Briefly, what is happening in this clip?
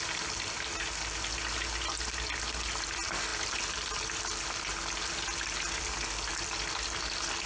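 Corn-flour-coated kasna (Capoeta) pieces frying in plenty of hot oil in a pan: a steady crackling sizzle with fine pops throughout.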